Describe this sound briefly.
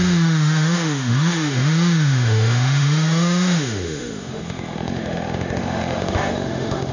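GZ4350 two-stroke petrol chainsaw cutting into a tree trunk, its engine revving up and sagging again and again as the chain bites.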